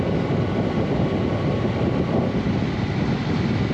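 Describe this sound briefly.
Triumph Bonneville T120 parallel-twin motorcycle on the move, a steady engine note under heavy wind rush on the microphone.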